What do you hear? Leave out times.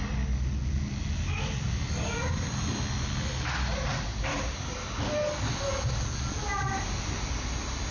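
A toddler's short, high-pitched squeals and babbling sounds, a few of them spread through the clip, over a low rumble of handling noise.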